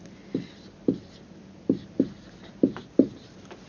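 Felt-tip marker writing on a whiteboard: about six short, faint strokes with gaps between them.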